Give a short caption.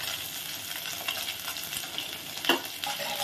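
Boiled duck eggs sizzling steadily in hot mustard oil as they brown, with a couple of sharp clicks of a metal spatula against the pot.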